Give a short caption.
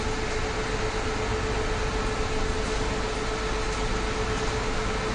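Ride noise inside a moving train: a steady low rumble with a constant hum held at one pitch.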